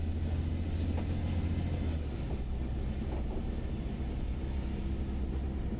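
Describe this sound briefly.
Inside a moving LiAZ-5292.22 low-floor city bus: a heavy, steady rumble of the engine and road.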